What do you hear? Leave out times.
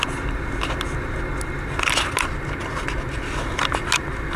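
Road and engine noise heard inside a moving car as a steady low drone.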